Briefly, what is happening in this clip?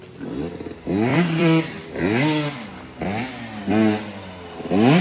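Dirt bike engine being ridden along a trail, its pitch climbing and dropping again and again with the throttle.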